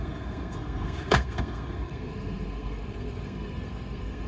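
Steady low rumble of an ATR 72 turboprop airliner, with a sharp click about a second in and a fainter one just after; a steady hum joins about two seconds in.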